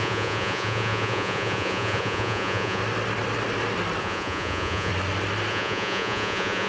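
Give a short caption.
Heavy diesel engines of a LiuGong B160C crawler bulldozer and a tipping dump truck running steadily at work.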